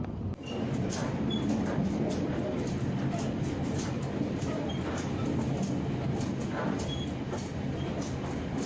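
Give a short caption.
Local passenger train running at speed, heard from inside a carriage: a steady low rumble of wheels and coach.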